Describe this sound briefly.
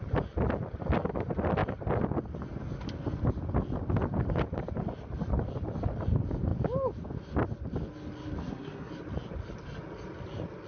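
Twin Yamaha V250 outboard motors running under way with rushing wake water, much of it covered by wind buffeting the phone's microphone.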